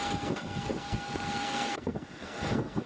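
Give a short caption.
Steady whine and rush of a parked Boeing 737-800 airliner on the apron, with a constant tone held throughout.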